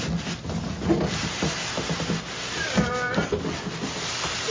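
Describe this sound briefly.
Large cardboard box scraping and rubbing against styrofoam packing as it is slid up off a portable air conditioner.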